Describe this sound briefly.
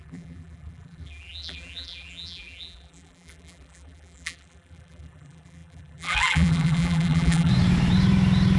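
A bird chirps a quick run of calls.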